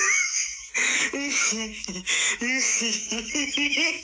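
A person's voice talking, with the words not made out.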